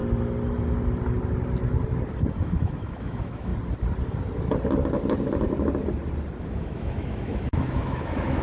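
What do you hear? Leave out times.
A run of high-performance cars accelerating away one after another, each one loud with an engine note that climbs or falls in pitch as the car revs and passes. Among them is a BMW M4 with its twin-turbo straight-six. The sound breaks off several times where one pass gives way to the next.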